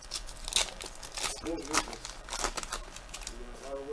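Trading-card pack wrapper being torn open and crinkled by hand: a string of short, quiet crackles.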